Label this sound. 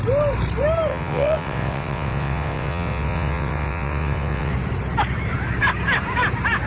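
road traffic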